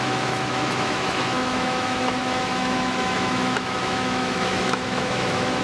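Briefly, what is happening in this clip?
Woodworking workshop machinery running steadily.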